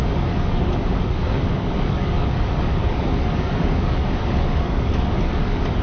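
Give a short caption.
Scania R410 truck's six-cylinder diesel engine running steadily on the road while pulling a loaded tanker, over a constant low rumble of road and tyre noise.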